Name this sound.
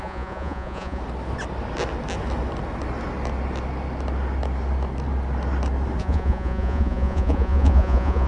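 engine idle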